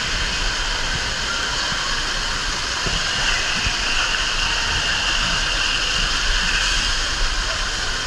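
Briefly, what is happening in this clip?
Water rushing steadily down an open fibreglass flume water slide, a constant hiss of running water during the ride.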